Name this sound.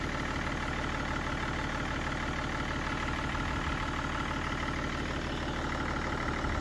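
diesel engine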